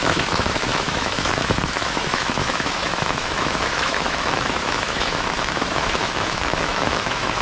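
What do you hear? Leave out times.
Heavy rain falling steadily, a dense hiss of drops without a break.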